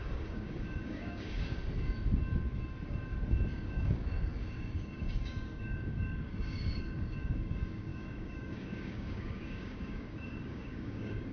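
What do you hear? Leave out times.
BNSF double-stack intermodal freight train's well cars rolling past: a continuous heavy rumble and clatter of steel wheels on rail that swells and eases. A few steady high ringing tones run over it.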